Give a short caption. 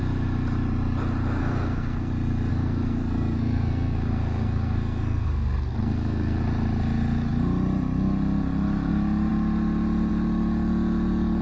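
850 cc Polaris ATV engine running steadily under way on a gravel trail, heard from on board.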